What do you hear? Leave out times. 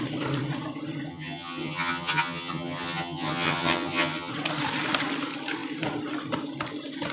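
Giant honey bees (Apis dorsata) buzzing in a steady low hum around their exposed comb, with scattered knocks and rustles of handling.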